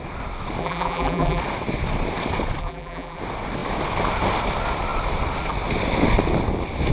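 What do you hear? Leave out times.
Wind buffeting the microphone of a camera carried by a moving skier, a gusting low rumble with the rush and scrape of skis on snow beneath it.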